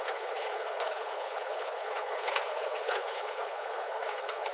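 JCB 3DX backhoe loader running while its bucket dumps soil into a tractor trolley: a steady machine noise with a few scattered clicks and knocks.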